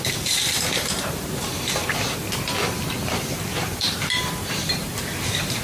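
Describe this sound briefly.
Dry Honey Nut Cheerios rattling and clinking in a bowl as handfuls are scooped out and eaten.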